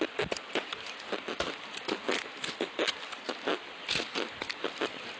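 A machete chopping into the husk of a young green coconut: a dozen or so sharp, irregular chops, a few a second.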